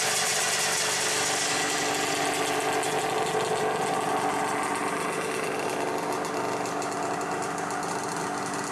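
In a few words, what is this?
snowmobile engine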